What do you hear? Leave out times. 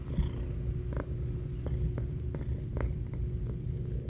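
Domestic cat purring close up: a steady, pulsing low rumble with several sharp clicks scattered through it.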